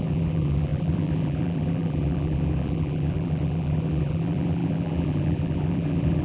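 Scania K230UB city bus under way, heard inside the cabin: the engine and drivetrain run with a steady low drone over a rumble of road and body noise.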